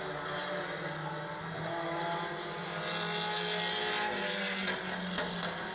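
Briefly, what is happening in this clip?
Super mini race truck engine running at a steady idle.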